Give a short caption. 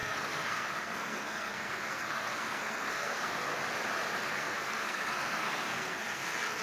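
Marx 898 toy steam locomotive running on metal track.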